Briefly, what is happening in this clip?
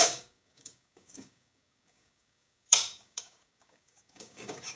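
Metal hand tool and parts knocking together on a lawn mower's drive pulley and bracket.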